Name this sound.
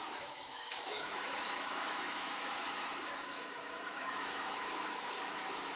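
sewing machine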